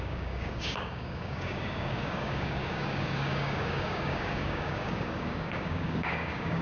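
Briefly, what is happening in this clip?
A steady low background rumble with four short, sharp taps or clicks.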